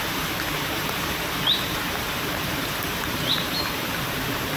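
Rain falling steadily on open pond water, an even hiss with scattered faint drop ticks. Two short high bird chirps come through it, about two seconds apart.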